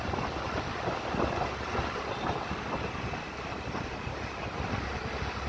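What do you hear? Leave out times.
Wind buffeting the microphone while riding a motor scooter, a steady gusty rumble over the scooter's engine and tyre noise.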